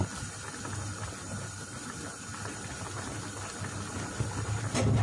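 Tomato and beef stew simmering in a pan on a gas burner, a faint steady bubbling. A short knock about five seconds in.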